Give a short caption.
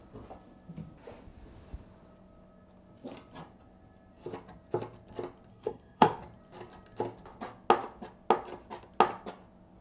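Chinese cleaver slicing a red bell pepper into strips on a wooden cutting board: the blade knocks on the board at an uneven pace.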